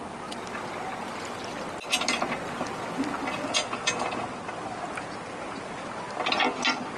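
Stainless steel chain link, shackle and chain being handled while the chain is fitted to a paravane fish, giving a few sharp metallic clicks and clinks about one and a half, three and a half and six and a half seconds in. The loudest clicks come near the end.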